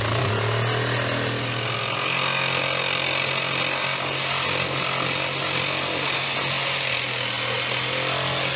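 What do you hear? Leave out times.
Reciprocating saw running steadily as it cuts down through the wooden wall of the rotten, waterlogged freezer enclosure.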